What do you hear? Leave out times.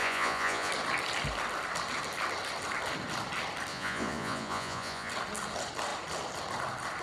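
The band's last note dies away.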